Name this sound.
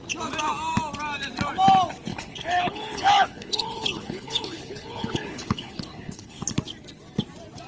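basketball game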